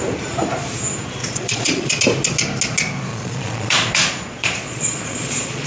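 Sharp clicks and knocks as a lying ox is made to get up and rises on a plank floor. A quick run of about eight clicks starts about one and a half seconds in, and a few louder knocks come about four seconds in.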